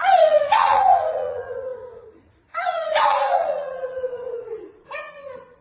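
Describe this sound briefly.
French bulldog howling.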